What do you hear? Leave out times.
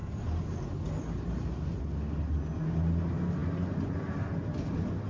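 Heritage electric tram running on its rails.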